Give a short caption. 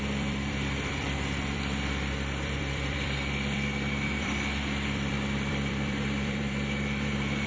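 A car engine revving up and down as it goes by. After a cut, a car engine is heard from inside the cabin: it drops in pitch and settles into a steady low drone that holds on.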